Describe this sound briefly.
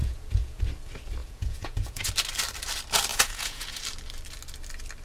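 Thin decoupage paper rustling and crinkling as it is handled, laid down and smoothed by hand onto a glued sheet, with soft thuds of the hands on the work surface.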